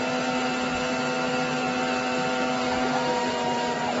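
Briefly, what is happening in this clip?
Home-made CNC machine milling copper tracks on a PCB blank: a steady whine from its 540 RC buggy motor spindle with the stepper motors running under it. A higher tone briefly joins in.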